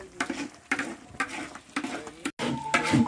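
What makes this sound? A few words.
stirring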